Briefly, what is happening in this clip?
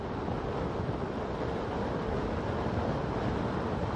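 Wind rushing over a bike-mounted action camera's microphone, mixed with tyre roar on asphalt, during a fast road-bike descent at about 30–35 mph.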